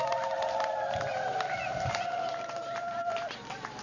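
A crowd of women ululating, several high, long-held trilling calls together that stop about three and a half seconds in, over steady hand clapping, in celebration.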